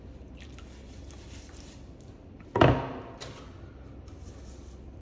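Plastering hawk and trowel being handled while they are wetted: faint clicks, then one sharp knock about two and a half seconds in, over a low steady hum.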